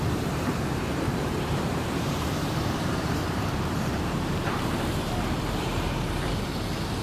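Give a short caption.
Matador ME210LC-1 excavator's diesel engine running under load with hydraulic noise as it digs and swings, over steady construction-site and traffic noise.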